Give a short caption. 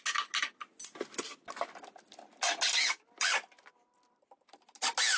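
Choppy work sounds from a wooden riser frame being built: several short bursts of a power drill driving screws into lumber, between knocks and rubbing of boards being handled.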